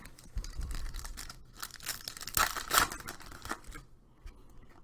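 Foil wrappers of Select basketball trading-card packs being torn open by hand, crinkling as they rip; the tearing is loudest in the middle, then gives way to quieter rustling of the cards.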